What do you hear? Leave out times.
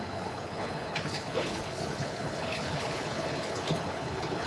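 Passenger train coaches rolling at low speed, heard from an open coach door: a steady rumble of wheels on the track.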